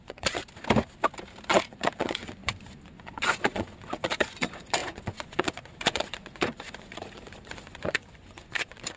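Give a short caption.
Irregular sharp knocks, clanks and cracks of a window air conditioner being taken apart by hand for scrap.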